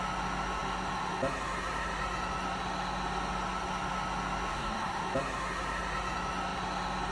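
Hot air rework gun blowing steadily onto a motherboard at 350 degrees to melt the solder on its capacitors' leads: an even rush of air with a fan hum. It stops abruptly near the end.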